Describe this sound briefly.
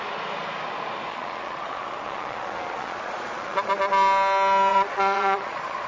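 Scania and DAF tractor units driving off, their diesel engines running steadily.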